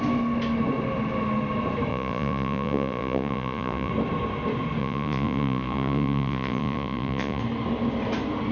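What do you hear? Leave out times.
Running sound of a JR East E501 series electric train heard from inside the car: wheels clattering over the rails with a steady rumble.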